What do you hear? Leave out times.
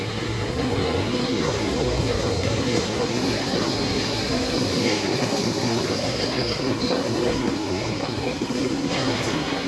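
London Underground trains running at the platform: wheels on rail and traction motors build to a steady, loud rumble with a low motor hum.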